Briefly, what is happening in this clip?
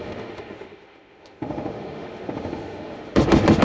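Gunfire in a firefight: a few scattered shots.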